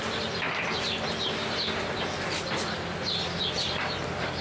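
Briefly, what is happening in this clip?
Small birds chirping over and over in the background, with a few sharp knocks and a scrape as puppies' paws land and scramble on the stair treads.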